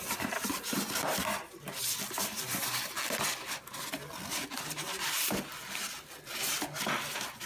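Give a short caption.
Cardboard box and plastic wrapping being handled and pulled apart: rustling and crinkling with many sharp knocks and taps.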